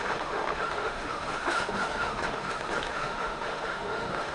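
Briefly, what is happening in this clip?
Mountain bike running fast over a dirt trail: a steady, wavering high whine from the drivetrain over rough tyre and frame rattle.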